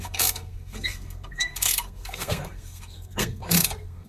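Scattered metallic clicks and taps of hand tools working a brake-line fitting at a disc brake caliper, over a steady low hum that fades out near the end.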